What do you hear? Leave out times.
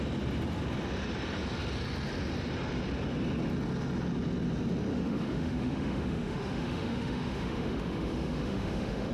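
The recorded sound of a Saturn V rocket's five F-1 first-stage engines at liftoff, played loud through a theatre's loudspeakers. It is a dense, steady rumble that holds throughout.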